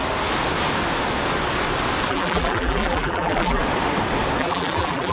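Steady urban traffic noise: an even, continuous rush with no distinct events standing out.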